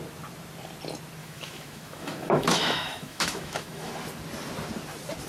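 A ceramic mug set down on a wooden table with a sharp knock about two seconds in, followed by a few lighter clicks and taps as hands move over a paper chart, over a quiet room hiss.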